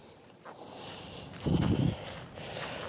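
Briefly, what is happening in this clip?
Footsteps on grass and handling noise from a handheld camera: soft rustling.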